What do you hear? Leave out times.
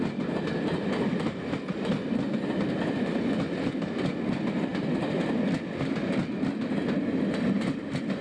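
Electric locomotive-hauled passenger train passing through a station: a steady rumble of wheels on rails with rapid clicking over rail joints and pointwork.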